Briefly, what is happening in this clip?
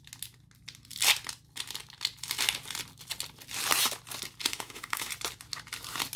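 Foil wrapper of a Pokémon TCG Shining Fates booster pack being torn open and crinkled as the cards are slid out.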